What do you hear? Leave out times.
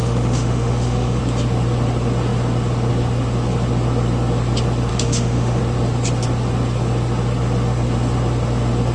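A steady low machine hum at an even level.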